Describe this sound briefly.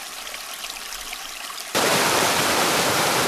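Water boiling in a stainless-steel pot, a faint bubbling hiss with small crackles.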